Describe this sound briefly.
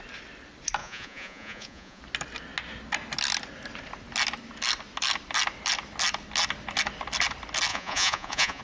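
Hand socket ratchet clicking in quick runs as bolts on a minivan's sliding door are backed out.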